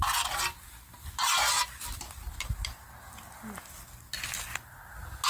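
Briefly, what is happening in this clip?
Dishes clinking and scraping as food is ladled from a metal pot into plates: a string of separate clinks and short scrapes at uneven intervals.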